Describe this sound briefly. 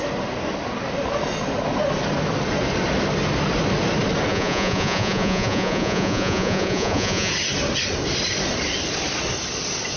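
Double-stack container train's well cars rolling past on curved track: a steady rumble of steel wheels on rail.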